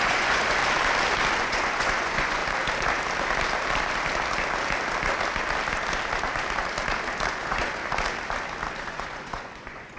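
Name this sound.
audience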